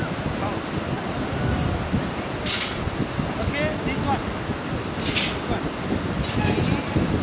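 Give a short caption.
Steady rushing of a fast mountain river, with short voice calls and shouts breaking in now and then.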